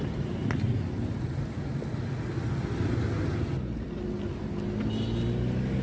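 Road traffic rumble, with a motor vehicle's engine coming up in the second half, its pitch rising slightly.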